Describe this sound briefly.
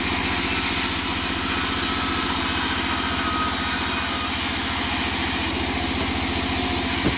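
Large vertical band saw running steadily, a constant machine drone with a low hum.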